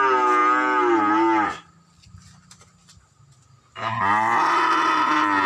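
Cattle mooing: a long moo that ends about one and a half seconds in, dropping in pitch as it closes, then after a short pause another long moo begins about three and a half seconds in.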